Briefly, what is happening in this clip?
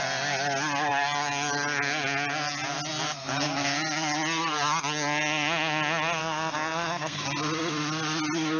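Several small two-stroke dirt bike engines, Pionier-class racing motorcycles, revving hard as they pass. Their overlapping engine notes rise and fall as the riders open and shut the throttle.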